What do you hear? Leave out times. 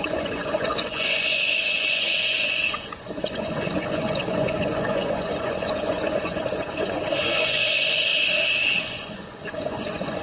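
Scuba diver breathing through a regulator underwater.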